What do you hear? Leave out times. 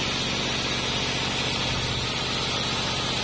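Band sawmill running with a steady low machine drone as its blade cuts durian wood logs.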